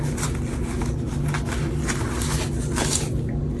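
Paper banknotes being handled and sorted by hand: a string of soft, crisp rustles and flicks of paper, over a low steady hum.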